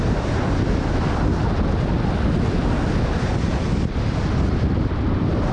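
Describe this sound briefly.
Wind buffeting the camera microphone while skiing fast downhill at about 65–70 km/h, mixed with the skis running over packed snow.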